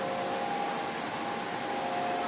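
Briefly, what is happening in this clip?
Automatic A4 roll-to-sheet paper cutting line running: a steady mechanical hum and noise, with several steady motor tones that swell and fade.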